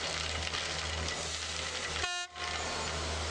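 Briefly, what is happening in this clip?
Railway track vacuum-cleaning machine running: a steady deep hum under a broad rushing noise.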